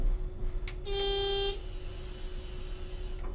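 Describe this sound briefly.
Inside the cab of a Y-train diesel railcar: a steady engine hum and rumble.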